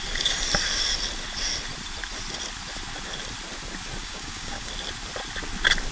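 Radio-controlled rock crawler working over boulders: its electric motor whines in short spurts of throttle, mostly in the first two seconds, while its tyres scrabble and click on the rock. A sharp knock just before the end is the loudest sound.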